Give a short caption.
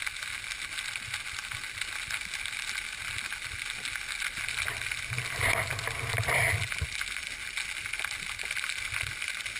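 Underwater sound from a camera in its housing on a spearfishing dive: a steady water hiss, with low rumbles and knocks from the diver's movements.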